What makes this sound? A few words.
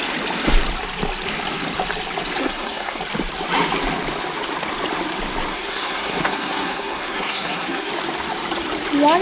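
RC car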